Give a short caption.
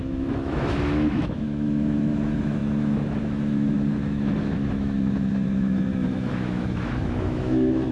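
Honda CRF150R dirt bike's single-cylinder four-stroke engine running at road speed.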